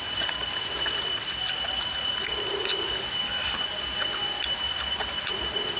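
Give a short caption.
Someone eating soup with wooden chopsticks from a coconut-shell bowl: soft mouth sounds of eating, with sharp clicks of the chopsticks against the bowl scattered through. A steady high whine runs underneath.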